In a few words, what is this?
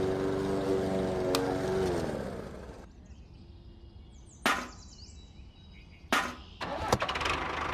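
cow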